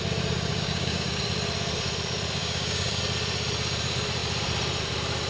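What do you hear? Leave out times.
John Deere 285 lawn tractor engine running steadily.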